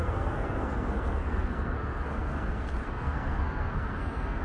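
Steady road traffic noise with a heavy low rumble.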